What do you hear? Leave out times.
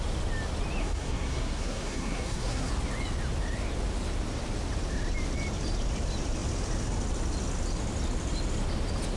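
Outdoor morning ambience: small birds giving short scattered chirps over a steady low rumble and hiss.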